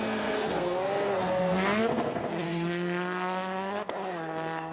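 Rally car engine revving hard on a snowy special stage, its pitch rising and falling with the throttle and gear changes. The sound briefly cuts out about three and a half seconds in, then the engine carries on at a steadier pitch.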